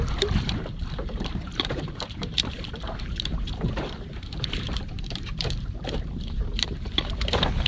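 Wind on the microphone and water moving around a small wooden fishing boat, with a steady low rumble and many scattered light clicks and knocks.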